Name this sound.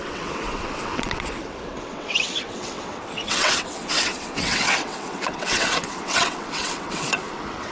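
fishing tackle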